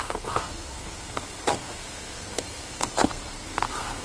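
Cardstock sheets being thumbed through in a paper pad: a soft papery rustle with several sharp ticks as sheet edges snap free of the thumb.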